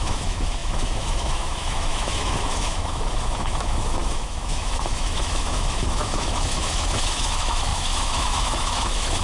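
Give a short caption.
Car driving in the rain: a steady low rumble of engine and tyres on the wet road, under an even hiss of rain and spray.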